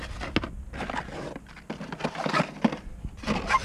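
Carded die-cast toy cars in plastic blister packs being handled and shuffled through on a display rack: scattered sharp plastic clicks and crinkles.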